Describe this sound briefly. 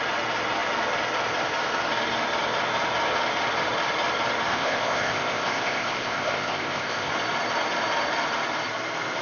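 Milling machine running steadily, its one-inch end mill taking a light clearance pass along a slot in a cast iron lever. The pass widens the slot by about ten thousandths so that a tight-fitting pin will go in.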